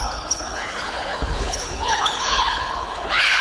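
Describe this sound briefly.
Basketball bouncing on a hardwood gym floor during play, with players' voices shouting and calling out across the court throughout.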